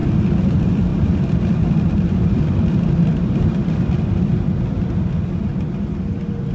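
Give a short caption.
Boeing 737-700 landing, heard from inside the cabin.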